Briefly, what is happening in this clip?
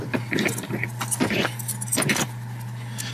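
Small metal tools and brass wire clicking, tapping and scraping at a workbench, in irregular short bursts.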